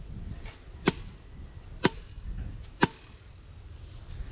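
Three sharp wooden knocks about a second apart: a post of a bamboo vegetable trellis being pounded with a long wooden pole.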